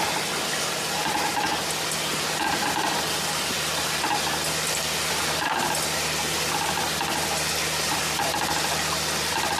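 Basting brush dabbing and spreading sticky glaze over cooked bacon strips on a metal broiler pan, and dipping into a saucepan of glaze: faint wet brushing with light scattered ticks, and a sharper knock about five and a half seconds in.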